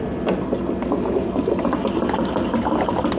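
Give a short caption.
Petrol glugging and gurgling from a plastic jerrycan's spout into a portable generator's fuel tank, topping up a tank that already holds fuel.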